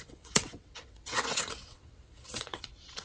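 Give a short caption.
Trading cards and clear plastic card sleeves being handled: intermittent rustling with scattered light clicks and taps.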